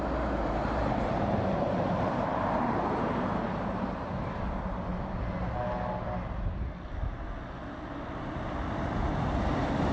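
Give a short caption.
Heavy lorries, among them a Volvo FH and a Scania S 580, driving past in turn, engine and tyre noise swelling and fading as each one passes.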